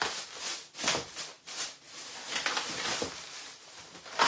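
Plastic produce bags and foam trays of grapes crinkling and rustling as they are handled, in a run of short irregular rustles with a louder one near the end.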